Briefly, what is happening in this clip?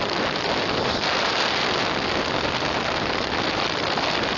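Wind rushing over the microphone of a camera on a motorcycle riding at highway speed, with engine and road noise underneath.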